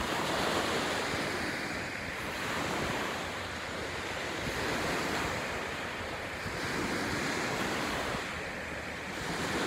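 Small waves washing on the beach: an even rushing noise that swells and fades every two to three seconds.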